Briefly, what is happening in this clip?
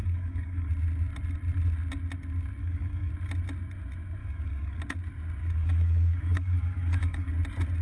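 Golf cart driving along a paved road, recorded from a camera mounted on the cart: a loud, steady low rumble with occasional clicks and rattles.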